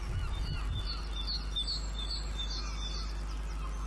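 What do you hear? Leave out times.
Dawn chorus of British garden birds: several songbirds singing at once, with rapid repeated chirps and varied trilling phrases, over a steady low hum. A few short low sounds break in.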